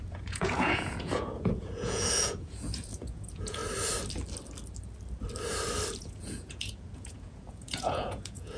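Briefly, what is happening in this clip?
Close-miked chewing and wet mouth sounds of a person eating beef rendang and rice, in irregular bites and chews, mixed with soft squishing of fingers working rice into the gravy.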